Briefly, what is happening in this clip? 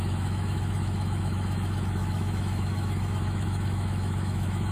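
Zlin 142C's Walter M337 inverted six-cylinder engine and propeller running steadily at taxi power, heard from inside the cockpit with a constant deep hum.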